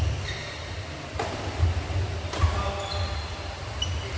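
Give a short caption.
Badminton rally.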